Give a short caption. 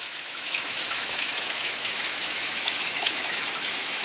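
Heavy rain falling steadily on a gravel driveway and yard, a even hiss with a few sharper taps from nearby drops.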